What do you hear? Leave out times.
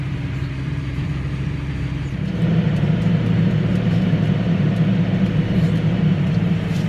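Farm machinery engines droning while chopping silage, heard from inside a cab.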